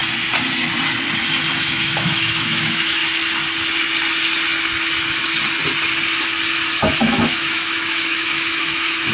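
Chunks of meat sizzling steadily as they fry in a pan over a wood fire. A few quick knocks come about three-quarters of the way through.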